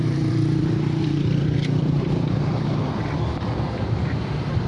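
A motor vehicle engine running steadily with a low hum that fades a little about two seconds in. A single light click near the two-second mark.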